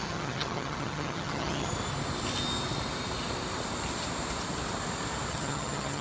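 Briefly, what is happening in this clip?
Small toy helicopter's electric rotor motor whining.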